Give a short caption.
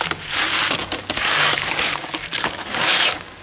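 Raw steaks being laid on a hot charcoal barbecue grill, giving bursts of sizzling as each one goes on, with a few clicks before them.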